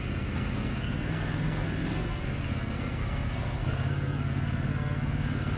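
KTM 890 Adventure R's parallel-twin engine running under way in second gear, with its low note growing stronger about three and a half seconds in.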